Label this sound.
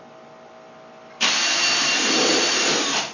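drill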